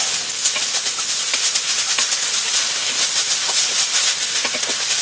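Sliced onions and shallots sizzling in butter and oil in an enameled cast-iron pot, with many small crackling ticks and the stirring of a wooden spoon through them, early in caramelizing.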